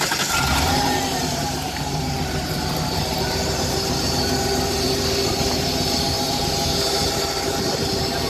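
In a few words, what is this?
car engine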